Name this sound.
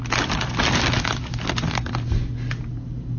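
plastic bag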